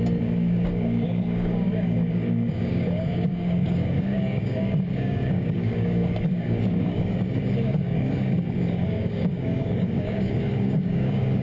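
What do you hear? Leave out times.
Farm tractor's diesel engine running steadily under load as it tows a dirt pan, heard from inside the cab.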